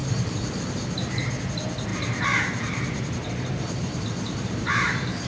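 A crow cawing twice, a few seconds apart, over a low steady hum.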